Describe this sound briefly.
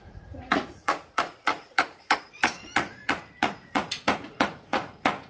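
Claw hammer nailing chicken wire to a wooden post.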